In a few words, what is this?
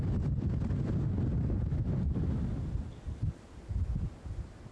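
wind noise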